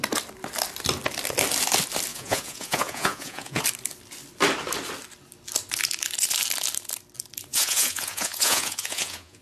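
Crinkling and crackling of a silver foil trading-card pack as it is handled and torn open, stopping near the end.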